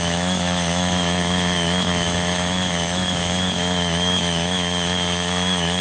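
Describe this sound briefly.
Ching Yee CY80 mini cultivator's 5 HP engine running steadily under load while its rotary tines till the soil; the pitch wavers slightly.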